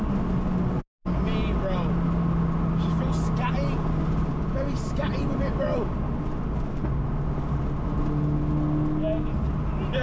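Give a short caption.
Cabin drone of a Mk7 Golf GTI's turbocharged four-cylinder engine under way at speed.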